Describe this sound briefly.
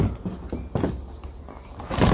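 A few scattered light knocks and clatters of hard hive parts being handled at an open beehive.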